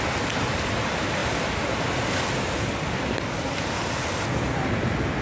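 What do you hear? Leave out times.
Dancing fountain's water jets spraying and splashing back into the lake: a steady rushing hiss of falling water.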